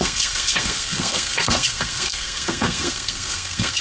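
Spatula stirring soaked basmati rice through the masala in a pot: faint, irregular scrapes and clicks against the pot, over a light sizzle.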